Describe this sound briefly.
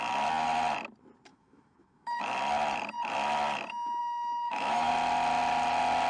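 RC boat's motor revving in about six short bursts, its pitch rising as each burst starts and falling as it ends, with a steady high whine.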